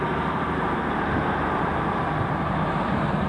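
Diesel engines of a British Rail Class 150 Sprinter multiple unit running steadily at the platform: an even, unchanging engine hum.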